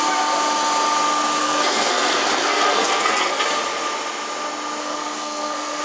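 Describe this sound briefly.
Hydraulic power unit of a pedestal-mounted material handler running with a steady whining hum.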